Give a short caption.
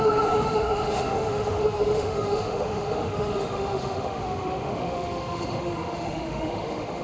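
BART Fleet of the Future train pulling in along the platform, its propulsion whining in two tones that slowly fall in pitch as it slows, over the rumble of steel wheels on rail.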